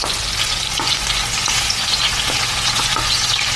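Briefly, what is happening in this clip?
Garlic cloves sizzling in hot oil in a wok, with frequent short clicks and scrapes of a wooden spatula stirring them against the pan.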